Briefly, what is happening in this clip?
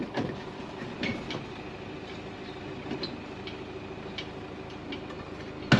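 Metal clanks and knocks from a jet ski trailer being hitched, its jack wound by hand and the coupling worked onto the tow ball, with several sharp bangs among them.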